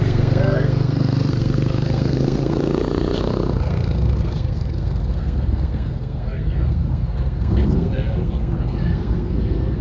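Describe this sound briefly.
Drag race car's engine running at idle, loud and steady.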